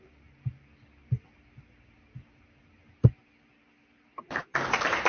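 Steady low hum with a few soft low thumps, then a sharp click and a moment of silence. About four and a half seconds in, an audience starts applauding.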